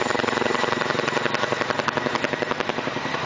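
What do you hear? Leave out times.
Boeing CH-47 Chinook tandem-rotor helicopter climbing and flying away: fast, steady rotor chop over the whine of its twin turboshaft engines, with tones that slowly slide in pitch as it moves off.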